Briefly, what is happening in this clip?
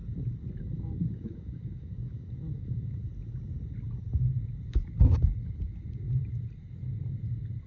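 Muffled, pulsing low rumble of water moving around a submerged camera.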